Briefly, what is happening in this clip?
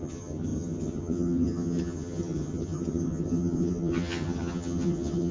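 Several domestic pigeons cooing continuously, their low falling coos overlapping one another.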